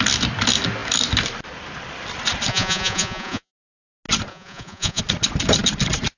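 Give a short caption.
Hand ratchet wrench clicking in runs of rapid, even clicks as the differential's bearing cap bolts are worked loose.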